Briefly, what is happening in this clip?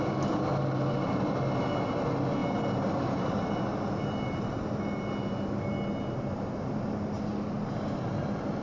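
Diesel engine of a 2022 Hongyan Genlyon C500 8x4 dump truck running steadily as the truck drives slowly around at low speed.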